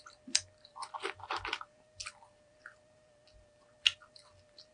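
Close-miked chewing and biting of fast food (fries and a burger): soft mouth sounds and small wet clicks, busiest in the first two seconds, with one sharp click about four seconds in.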